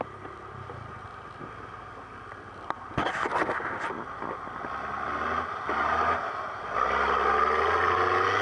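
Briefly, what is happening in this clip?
Military 6x6 truck engine labouring as the truck crawls through brush in a ditch, with many sharp cracks and scrapes from the brush.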